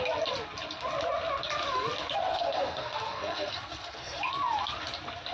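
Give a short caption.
Radish-leaf pakoras frying in hot refined oil in a kadhai, with a continuous sizzle full of small crackling pops as fresh batter goes in.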